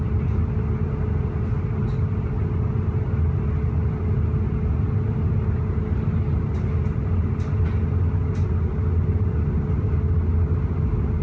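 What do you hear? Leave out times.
Inside a moving railway passenger coach: the steady rumble of the train running along the track, with a steady hum and a few faint ticks.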